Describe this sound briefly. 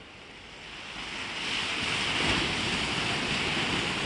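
Sea waves breaking and washing on the shore, with wind buffeting the microphone.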